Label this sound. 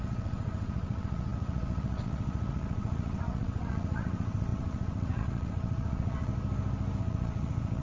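boat engine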